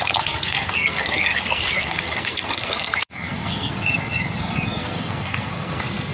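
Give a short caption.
A thin stream of water from a bamboo spout (kakei) trickling into a stone basin, a steady splashing trickle.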